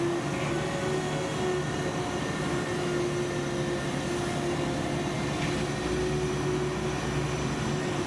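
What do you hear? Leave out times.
Volvo A25G water truck running steadily while spraying water from the rear of its tank: a constant machine drone with the hiss of the spray over it.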